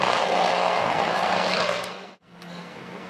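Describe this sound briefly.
Rally cars at full throttle, one after another, engines revving hard and climbing in pitch through quick upshifts.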